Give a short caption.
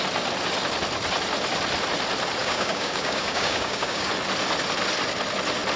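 Tractor-drawn reaper-binder cutting standing wheat: its mechanism clatters rapidly over the running tractor engine.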